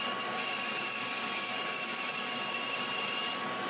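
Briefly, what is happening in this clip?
Bandsaw with a narrow 6 mm curve blade cutting a curve through a thick wooden beam: a steady machine hum with the hiss of the blade in the wood, sped up to double speed.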